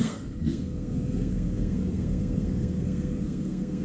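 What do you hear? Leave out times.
Steady low rumble with a constant hum.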